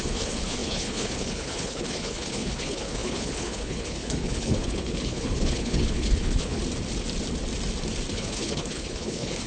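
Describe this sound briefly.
Road noise heard from inside a Daihatsu Terios driving in heavy rain: a steady low rumble of the engine and tyres on the wet road.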